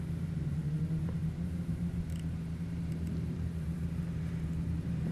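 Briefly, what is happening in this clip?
Steady low hum.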